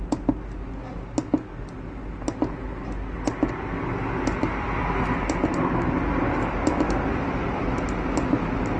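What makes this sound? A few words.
push button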